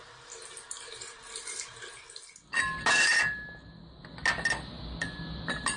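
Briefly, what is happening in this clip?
Water sloshing with small splashes in a plastic basin holding a kitten, over a steady background hum.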